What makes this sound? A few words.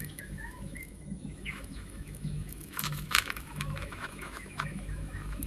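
pliers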